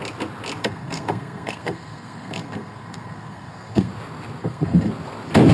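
Chevy Avalanche tailgate swung up and slammed shut near the end: one sharp bang as it latches on its newly cleaned and greased latch. Before that comes a run of light clicks and a few knocks from hand-tightening the plastic tailgate casing's screws and handling the gate.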